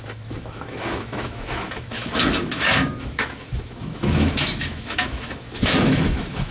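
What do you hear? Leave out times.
Metal locker door and its contents clattering, with a string of sharp knocks and rustling of clothes.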